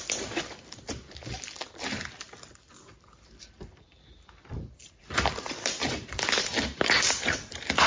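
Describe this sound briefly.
Hands kneading, poking and folding glossy slime mixed with clay, making a dense run of small sticky clicks and pops.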